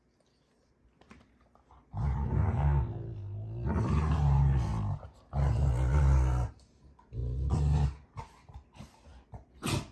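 Two Rottweilers play-fighting, growling in long low stretches that begin about one and a half seconds in and break off into shorter growls near the end, with a brief sharp click just before the end.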